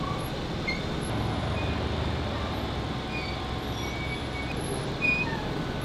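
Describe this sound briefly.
Steady mechanical din of foundry machinery running, with a thin steady whine that comes and goes.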